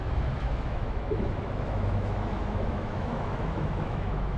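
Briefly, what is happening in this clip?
City street traffic: vehicles passing with a steady low rumble and road noise.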